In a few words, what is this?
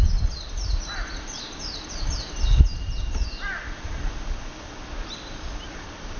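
heron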